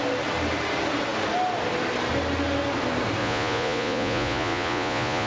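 Loud, distorted show soundtrack playing over a circus sound system: a dense, steady wash with a few held notes that shift in pitch and a low bass pulse about every two seconds.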